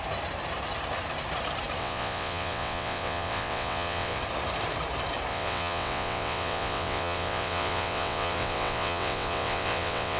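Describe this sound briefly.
Narrow-gauge steam-hauled brickworks train of loaded clay wagons passing, a steady running noise of wagons and wheels on the track.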